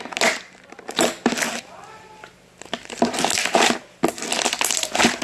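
Crunchy homemade slime being poked and squeezed by hand, giving crackling crunches: a few sharp ones early, a quiet pause in the middle, then quick runs of crackles through the second half.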